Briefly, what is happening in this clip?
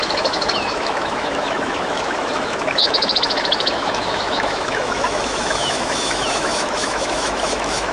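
Muddy river flowing steadily: an even rush of water.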